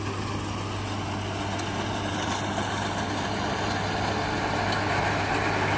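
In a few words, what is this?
combine harvester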